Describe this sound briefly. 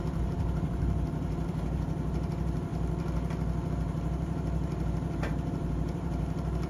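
Engine of a homemade band sawmill running steadily while the blade saws a hemlock cant.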